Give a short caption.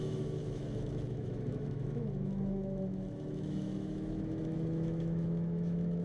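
Track car's engine heard from inside the stripped cabin, driven hard and held at high revs for long stretches.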